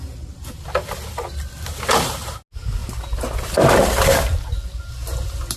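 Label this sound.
handling noise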